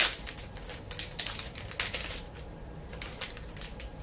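A foil trading pack being torn open and its wrapper crinkled. The crackling is loudest at the start and thins out to a few small crinkles by about two and a half seconds in.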